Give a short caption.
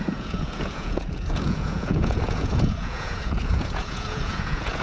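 Mountain bike descending a rough dirt trail: wind rushing over the camera microphone, tyres rolling over dirt and stones, and the bike rattling with frequent knocks over bumps.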